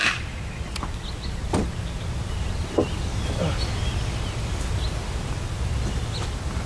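A cordless saw cutting a wooden rafter stops a moment in, followed by quiet outdoor ambience with a couple of light knocks of tool handling and faint bird chirps.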